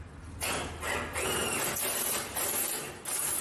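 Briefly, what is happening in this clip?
Heavy steel security door being shifted in its metal frame.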